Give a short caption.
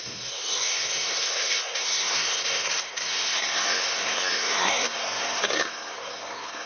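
Snow bike, a dirt motorcycle fitted with a front ski and rear track, passing under power through deep snow.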